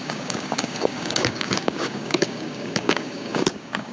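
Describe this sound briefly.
Handling noise: scattered small clicks and light knocks of an HDMI cable plug and a Mini DisplayPort-to-HDMI adapter being fitted together.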